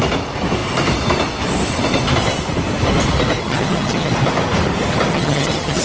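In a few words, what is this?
freight train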